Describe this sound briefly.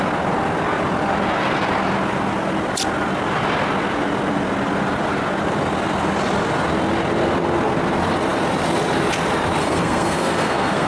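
Steady low drone of ship diesel engines, with a few steady low hums, growing gradually louder.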